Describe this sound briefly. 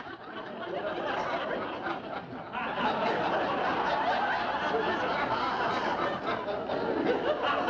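Studio audience laughing.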